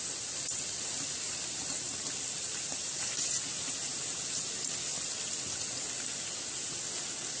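Yeast-dough puffs deep-frying in oil in a kadai on low heat: a steady sizzle with scattered small crackles and pops.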